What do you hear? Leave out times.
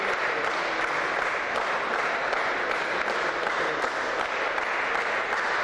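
A group of people applauding, clapping their hands steadily without a break.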